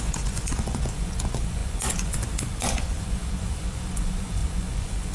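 Typing on a computer keyboard: scattered, irregular key clicks, with a few louder keystrokes about two seconds in, near three seconds, and near the end.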